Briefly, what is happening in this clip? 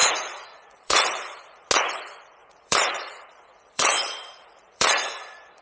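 PSA Dagger 9mm pistol fired at a slow, steady pace.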